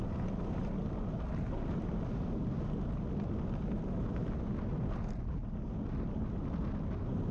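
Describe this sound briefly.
Steady rumble of a Calibre Bossnut mountain bike's knobbly tyres rolling over a gravel track, mixed with wind buffeting the microphone, with a few short clicks and rattles along the way.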